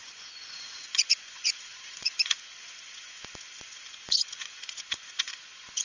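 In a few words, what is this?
scraping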